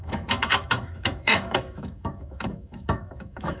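Metal connecting rod of an industrial sewing-machine table's foot pedal clicking and tapping against the plastic pedal as it is worked into the pedal's hole: an irregular run of sharp clicks, the loudest about one and a half seconds in.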